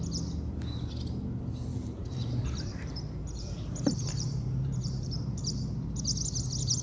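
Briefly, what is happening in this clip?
Birds chirping outdoors.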